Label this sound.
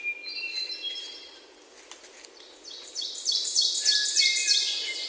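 hermit thrush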